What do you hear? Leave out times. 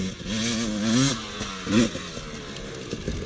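Dirt bike engine revving in several quick surges, the pitch climbing and dropping as the throttle opens and closes.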